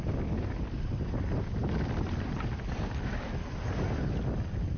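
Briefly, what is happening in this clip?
Wind rushing over the microphone as a mountain bike rides fast downhill, with continual knocks and rattles from the bike going over the rough trail.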